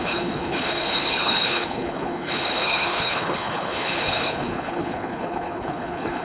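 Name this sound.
train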